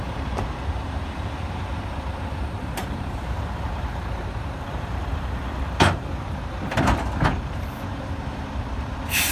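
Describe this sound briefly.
Freightliner Cascadia's Detroit DD15 diesel idling steadily.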